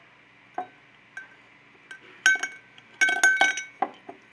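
A brush stirred in a glass tumbler of liquid, its handle knocking against the glass: about a dozen irregular clinks, each with a short ring, coming thickest and loudest about two and a half to three and a half seconds in.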